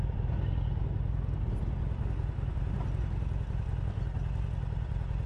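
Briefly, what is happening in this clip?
Harley-Davidson Sportster SuperLow 883's air-cooled V-twin running steadily through its stock exhaust, its sound sitting mostly low and holding an even engine speed.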